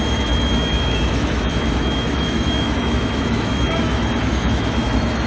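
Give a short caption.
BTU Pyramax 125A reflow oven running: the steady whir of its convection blowers.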